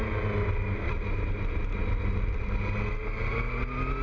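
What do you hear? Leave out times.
2006 Suzuki GSX-R600's inline-four engine through a Two Brothers aftermarket exhaust, revving as the bike runs through a string of curves. The pitch rises on the throttle and drops sharply a few times. Wind rumbles on the microphone underneath.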